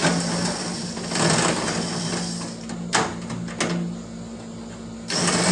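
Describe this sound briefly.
Makita cordless drill-driver backing out the screws that hold a microwave oven's outer cover, its motor running in three bursts.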